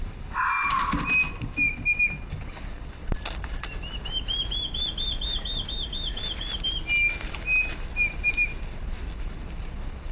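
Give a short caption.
Forest birds calling.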